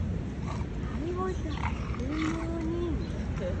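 Bulldogs whining in excited greeting: a short whine about a second in, then a longer one that rises, holds and drops, and a few higher squeaks near the end.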